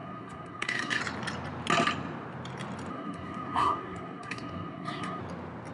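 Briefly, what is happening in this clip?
Heavy steel beer keg clanking as it is gripped and shifted on concrete.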